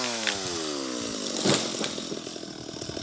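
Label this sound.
chainsaw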